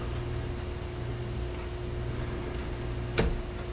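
Two light clicks, one at the start and a sharper one about three and a half seconds in, over a faint steady hum: a plastic honey uncapping fork knocking wax cappings off into a glass dish and going back into the capped comb.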